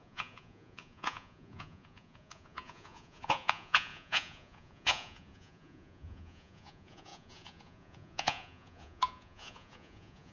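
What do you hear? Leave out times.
Hard plastic clicks, taps and knocks as a Hubsan X4 Star Pro H507A quadcopter and its battery are handled and turned over.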